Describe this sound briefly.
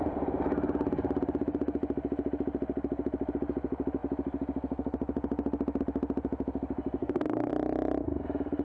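Motorcycle engine heard from the rider's bike-mounted camera while riding.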